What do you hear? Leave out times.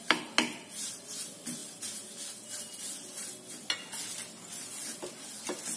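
Wooden spatula stirring and scraping grated garlic around a kadai, a string of short scrapes and knocks against the pan over a light sizzle.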